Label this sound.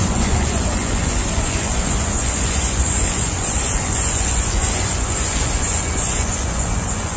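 insects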